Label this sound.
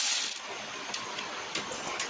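power driver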